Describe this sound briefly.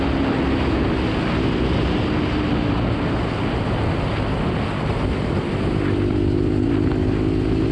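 Bajaj Pulsar NS 125 motorcycle engine running at speed, heard over heavy wind noise on the microphone.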